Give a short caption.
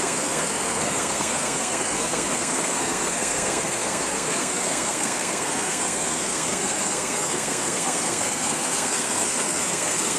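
Heavy rain falling steadily, a dense even hiss of drops splashing on wet paving, puddles and water spilling off roof edges.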